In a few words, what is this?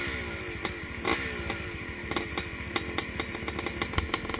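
motorcycle engine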